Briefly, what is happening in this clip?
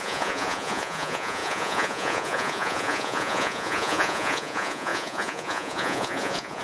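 An audience applauding: dense, steady clapping that starts as the choir's singing stops.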